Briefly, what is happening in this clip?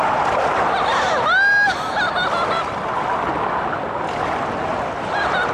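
Stormy sea: waves and wind in a steady rush of noise.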